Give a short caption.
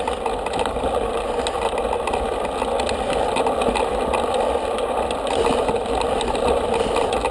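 Mountain-bike riding noise picked up by a helmet camera: wind and rattle over gravel and dirt trail.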